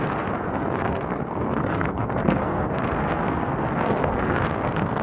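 Strong wind buffeting the microphone: a loud, steady rushing noise that starts abruptly just after the beginning.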